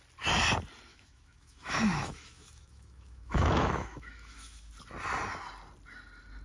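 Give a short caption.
A person breathing hard in ice-cold water.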